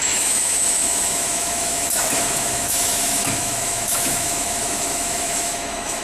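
Single-head UPVC window welding machine working on a clamped PVC frame corner: a steady high hiss over a steady hum, with a few sharp clicks between about one and a half and four seconds in.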